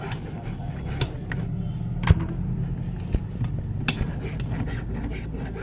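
Metalwork on a steel battery-plate comb jig: a steady low rumble with a few sharp metallic taps, the loudest about a third of the way in and just past the middle.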